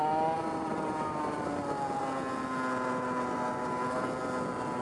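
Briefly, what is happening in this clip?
Historic 100cc two-stroke kart engine heard onboard at racing speed, its buzzing note climbing as it revs out along the straights and dropping back for the corners.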